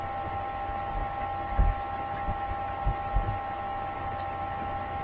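Steady electrical hum and faint high whine from the recording setup, broken by a few soft low thumps about two and three seconds in.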